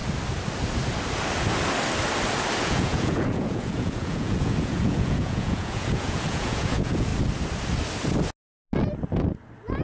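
Strong, gusty wind buffeting the microphone over the rush of ocean surf, the wind of an approaching tropical storm. The sound cuts out briefly near the end.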